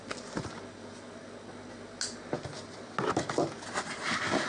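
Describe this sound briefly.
Cloth rustling and a scattering of sharp clicks as sewn fabric is pulled out from under the presser foot of a vintage Frister & Rossmann sewing machine and the thread is cut.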